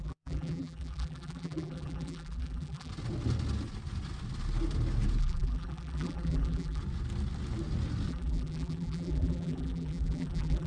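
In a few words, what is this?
car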